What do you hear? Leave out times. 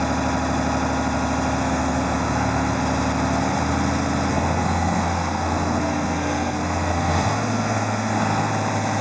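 Mercedes-Benz Unimog U417's diesel engine running while its hydraulics work the front and rear forestry implements.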